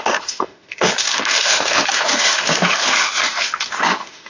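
Plastic bag crinkling and cardboard packaging rustling as a plastic-wrapped helmet is lifted out of its box, broken by a brief pause about half a second in, with a sharp knock about four seconds in.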